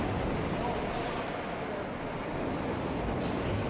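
Steady din of car-body factory machinery: a continuous mechanical noise with no distinct strokes or rhythm.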